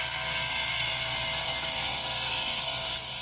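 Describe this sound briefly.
Small ultrasonic cleaner running with water circulated through its tank by a small pump: a steady electric buzz made of many held tones, with scattered faint clicks.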